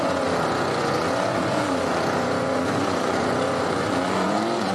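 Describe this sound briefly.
Gasser drag car's engine revving unevenly at the starting line.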